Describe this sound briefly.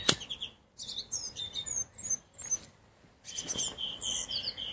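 Songbirds in the dawn chorus, chirping and twittering in bursts with short pauses between them, with a few sharp ticks among the calls.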